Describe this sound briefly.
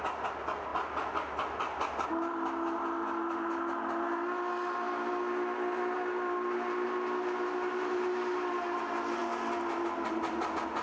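2-8-0 steam locomotive No. 734 hauling a freight, its exhaust beating rapidly.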